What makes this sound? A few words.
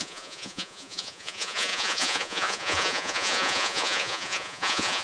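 plastic bag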